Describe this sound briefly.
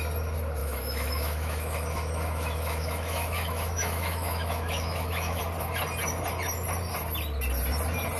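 Crawler bulldozer's diesel engine running steadily under load as it pushes dirt and stone, with its steel tracks squealing and rattling.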